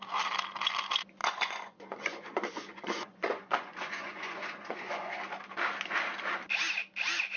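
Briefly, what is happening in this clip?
3D-printed plastic parts being handled and fitted together by hand: irregular rubbing, scraping and clicks of plastic.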